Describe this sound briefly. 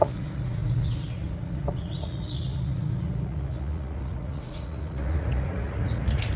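Small birds chirping now and then over a steady low hum, with a few light clicks and rustles of knife and foil handling.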